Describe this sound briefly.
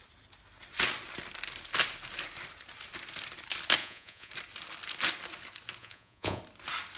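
Plastic mailing bag crinkling and tearing as it is cut open with a Victorinox Huntsman pocket knife, with several sharp rustles and snips.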